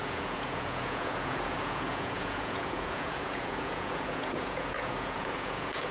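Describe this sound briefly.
Small clicks and knocks of a plastic water bottle being handled.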